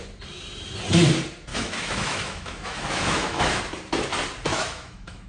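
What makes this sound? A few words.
vinyl film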